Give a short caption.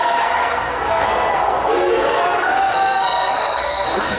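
Basketball game noise in a school gym: a ball bouncing on the hardwood under continuous overlapping chatter from spectators, echoing in the large hall.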